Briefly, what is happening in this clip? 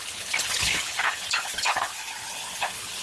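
Kitchen tap running into a stainless-steel sink while dishes are rinsed.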